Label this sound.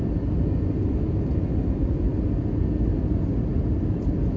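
vehicle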